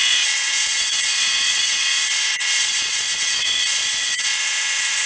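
Belt grinder running with a small copper fitting held against the belt, a steady high-pitched grinding hiss with a few faint ticks. It cuts off abruptly near the end.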